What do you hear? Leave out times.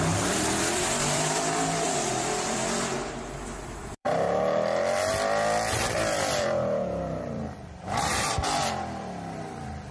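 Range Rover Sport SVR's supercharged 5.0-litre V8 revving and accelerating in repeated bursts, the exhaust note rising and falling in pitch. Between revs, a run of sharp exhaust pops and bangs.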